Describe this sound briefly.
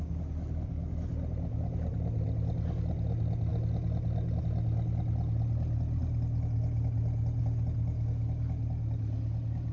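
Holden HQ Monaro V8 idling steadily with a low, even exhaust note.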